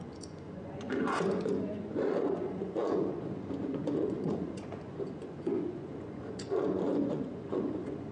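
Silicone ventilation bag of a bag valve mask being handled while a plastic valve is pushed and twisted into its end: irregular rubbing and squeaking with a sharp click about two-thirds of the way in.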